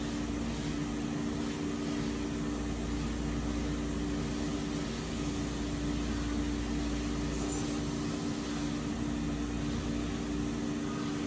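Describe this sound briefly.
2007 Mori Seiki DuraVertical 5060 vertical machining centre running a program, its spindle turning a ball end mill at about 3000 rpm: a steady mechanical hum with several steady pitched tones over a low rumble.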